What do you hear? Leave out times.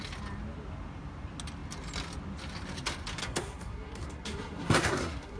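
Coins clicking one after another into a drink vending machine's coin slot.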